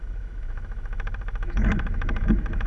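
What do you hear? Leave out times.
Car-interior noise in slow city traffic on a wet road.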